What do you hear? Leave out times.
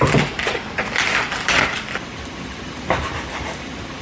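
Pot of water at a rolling boil, with a wooden ladle clicking against the pot as it lowers eggs in and stirs them.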